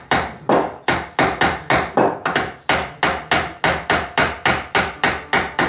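Steady hammer or mallet taps, about three a second, knocking a steel vise nut back out of its tight-fitting mortise in a soft maple board.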